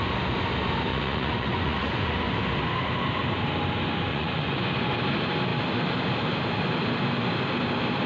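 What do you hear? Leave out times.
A Rapid KL LRT train running into the platform and drawing to a stop, with a steady rumble of wheels and motors.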